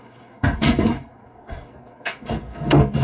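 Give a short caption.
Wood knocking and clattering as the doorway's header and frame boards are worked loose in wall demolition.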